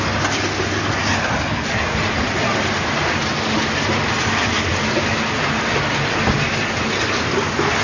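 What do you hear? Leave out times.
Stone-crusher yard machinery running: a wheeled belt conveyor and crusher plant making a steady, dense rattling clatter, with scattered sharp clicks throughout.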